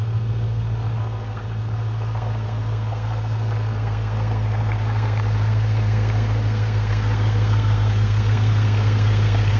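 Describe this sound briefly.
Big-block 460 V8 of a 1977 Ford Custom 500 Police Interceptor rumbling steadily at low speed as the car rolls slowly toward the listener, growing steadily louder until it is close by.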